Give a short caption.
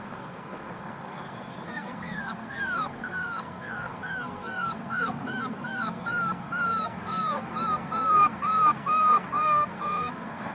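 Miniature American Shepherd puppy whimpering.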